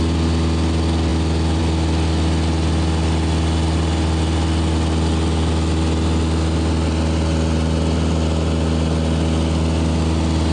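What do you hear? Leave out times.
A Cessna's single piston engine and propeller droning steadily in flight, heard from inside the cabin, with an unchanging pitch.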